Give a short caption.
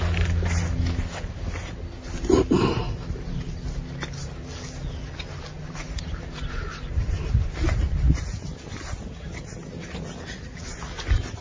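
Wind rumbling on a handheld phone microphone outdoors, with the small knocks of footsteps and handling as the camera is carried.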